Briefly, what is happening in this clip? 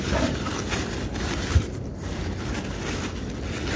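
Crumpled packing paper rustling and crinkling as a hand digs through a cardboard box.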